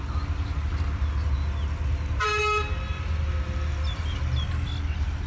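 Dump truck's diesel engine idling with a steady low rumble, and one short horn toot about two and a half seconds in.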